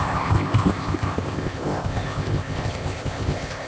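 Motorcycle engine running steadily at low riding speed, with wind rushing over the microphone.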